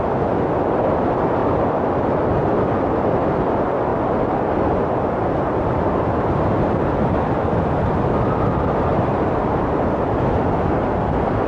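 Strong wind blowing steadily across the microphone, a dense rushing and buffeting noise.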